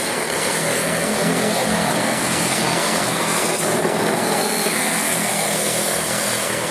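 Quarter midget race cars' small single-cylinder Briggs & Stratton Animal engines running at racing speed, a steady buzzing drone as the cars circle the track.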